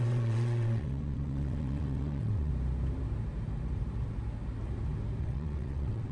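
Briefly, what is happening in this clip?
Straight-piped, catless 2015 Ford Taurus Limited exhaust, heard from inside the car while driving.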